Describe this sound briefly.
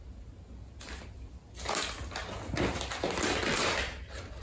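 Crumpled brown paper rustling and crinkling under a cat as it paws and pounces at a toy mouse.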